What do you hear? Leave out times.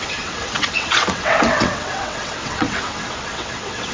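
Kuvasz puppy and older Kuvasz playing: a quiet stretch.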